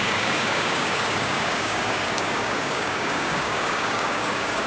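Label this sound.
rain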